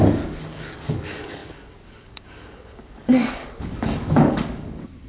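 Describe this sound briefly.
Short bursts of heavy, breathy exhalation with some voice in them, from people straining while arm wrestling.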